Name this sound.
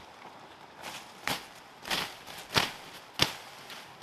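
knocking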